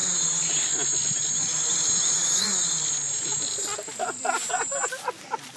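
Homemade Arduino AeroQuad quadcopter hovering low over grass: its motors and propellers give a steady high buzz that wavers in pitch. About three and a half seconds in, short irregular ticks and knocks come in as the propellers strike the tall grass, and the buzz cuts off about a second later.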